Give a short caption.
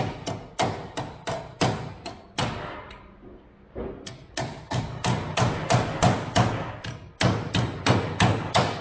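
Hammer striking a zinc-coated sheet-metal patch panel held in a bench vise, shaping it into a repair patch.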